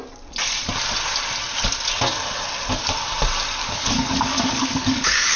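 Hands kneading and rubbing wet green seaweed (gamtae) in a stainless steel colander and bowl, with irregular wet squelches and splashes, to wash out sand and grit. About five seconds in, water from a tap starts pouring steadily into the bowl.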